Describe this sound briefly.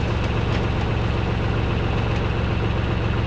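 A tractor's diesel engine runs at a steady speed, heard close up.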